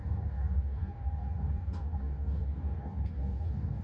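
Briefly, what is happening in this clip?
Steady low rumble of a Newag Dragon locomotive running along the track, heard from inside its cab, with faint whining tones that rise and fade.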